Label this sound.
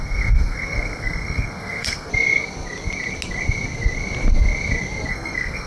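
cricket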